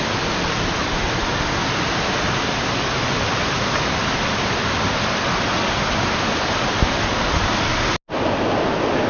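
Steady rush of a mountain stream's cascades. It cuts out abruptly for a moment about seven and a half seconds in, then resumes with a slightly different tone.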